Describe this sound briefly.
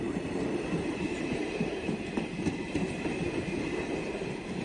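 Doon Express passenger coaches rolling past close by as the train departs, their wheels running steadily on the rails.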